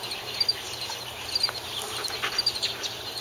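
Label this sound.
wolf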